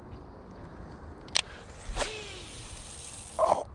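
Baitcasting reel casting with its brakes left turned down to one: a click, then the spool spinning and line hissing off for about a second and a half, and a short louder noise near the end. The spool is overrunning, the cause of a bad backlash.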